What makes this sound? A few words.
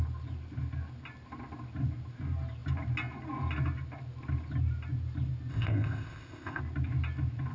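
truck engine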